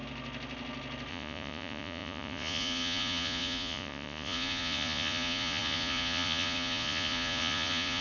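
Scroll saw running with its steady motor hum and reciprocating blade. About two and a half seconds in, the blade starts cutting into the wood with a hiss, pauses briefly a second later, then keeps cutting.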